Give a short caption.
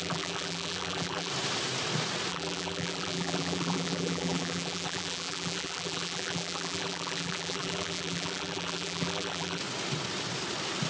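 Heavy downpour hitting a car's roof and windshield, heard from inside the cabin: a steady dense hiss of rain full of many small impacts.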